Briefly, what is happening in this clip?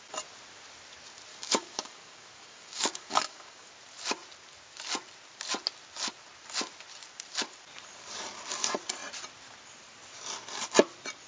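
Irregular clinks, taps and knocks of food preparation: a knife against a plate, a cleaver cutting through a lime onto a wooden board, and the clatter of a steel tray being handled.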